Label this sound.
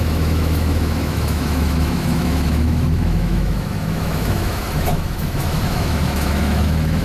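bus engine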